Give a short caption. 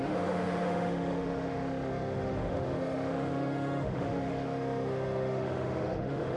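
Stock race car's engine heard loud from inside the cockpit, running under load on track.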